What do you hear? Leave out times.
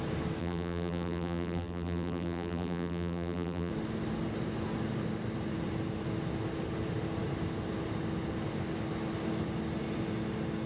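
Inside the cabin, an Embraer 175's GE CF34-8E turbofan engines run at takeoff thrust through the takeoff roll and lift-off: a steady loud rush with a low rumble and several steady droning tones.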